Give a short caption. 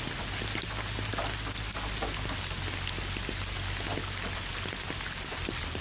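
Light rain falling steadily.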